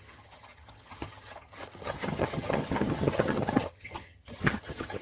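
Clear plastic packaging crinkling and rustling as it is handled and unwrapped, loudest and densest from about two seconds in to just before four seconds, with scattered crackles either side.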